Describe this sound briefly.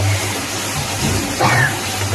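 Onion-and-spice masala with a little water sizzling as it is fried in a metal kadai.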